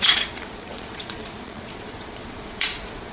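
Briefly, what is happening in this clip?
Small plastic clicks from handling an action figure as a plastic axe accessory is pushed into its hand.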